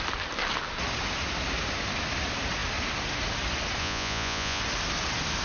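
Waterfall rushing with a steady, dense noise of falling water that sets in about half a second in, after a couple of footsteps.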